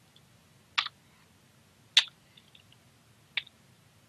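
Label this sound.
keyboard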